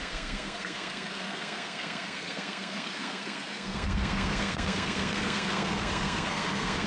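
Outdoor wind: a steady rushing noise, then gusts buffeting the microphone with a low rumble from about halfway through. One sharp click comes shortly after the gusts begin.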